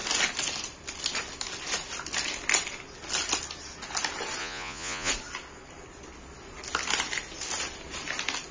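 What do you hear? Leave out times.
Newspaper and plastic packing crinkling in irregular bursts as it is unfolded and handled to unwrap jewellery.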